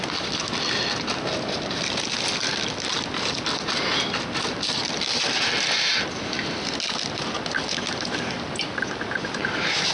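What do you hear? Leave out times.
Paintbrush dabbing and scrubbing wet white glue onto a rough scenery base: a faint, irregular run of soft scratchy strokes with a few small clicks, and an occasional crinkle of plastic sheeting.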